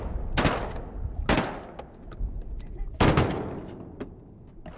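Three shotgun shots, the first two about a second apart and the third nearly two seconds later, each a sharp report trailing off briefly, over wind noise.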